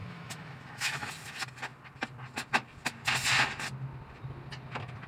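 Sped-up sound of arc welding on a steel truck body: short hissing, crackling bursts of the welding arc and scattered sharp metal clicks and knocks, over a low steady hum.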